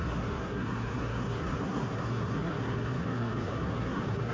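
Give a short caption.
Steady outdoor traffic hum with a vehicle passing nearby.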